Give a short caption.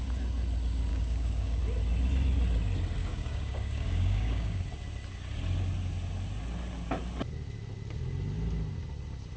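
Land Rover Discovery 1's V8 engine working hard as it crawls over wet rock.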